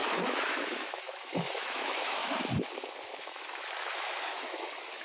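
Small waves washing and lapping at the water's edge, a rushing sound that swells and fades, with three soft low thumps about a second apart.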